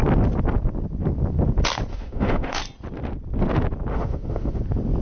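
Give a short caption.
Gunshots.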